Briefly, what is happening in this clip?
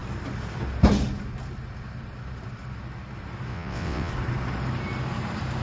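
Heavy machinery's diesel engine running, its pitch drifting up and down as it works.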